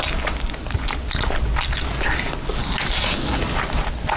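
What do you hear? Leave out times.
A person eating close to the microphone: chewing and biting, with many irregular sharp clicks and mouth sounds.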